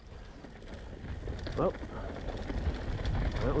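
Wind buffeting an action camera's microphone and the low rumble of a mountain bike rolling down a gravel path, growing louder as the bike picks up speed. A short vocal sound comes about two seconds in, and speech starts near the end.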